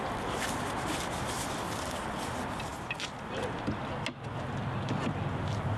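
Camera gear being handled at an open van: a few sharp knocks and rubbing of wooden poles and equipment over steady outdoor background noise. A low vehicle engine hum comes in near the end.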